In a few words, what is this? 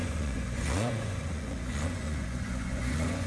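motorcycle engine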